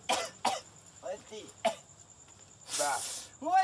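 A person coughing in a few short bursts and clearing the throat, then a breathy hiss about three seconds in, and a voice near the end.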